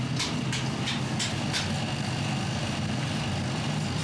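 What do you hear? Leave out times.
Steady low rumble of workshop machinery running.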